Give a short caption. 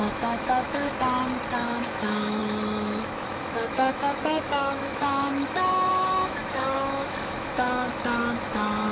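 A heavy-vehicle engine sound, steady throughout.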